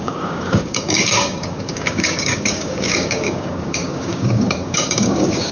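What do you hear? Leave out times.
Telescope mount's plastic housing and small metal parts being handled and worked with a screwdriver.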